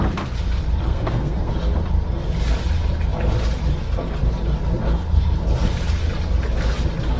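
Wind buffeting the microphone in gusts, a steady low rumble, with a few scattered knocks and rattles around the boat.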